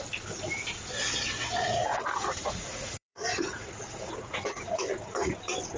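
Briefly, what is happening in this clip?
Chopped onions frying in hot oil in a karai (wok).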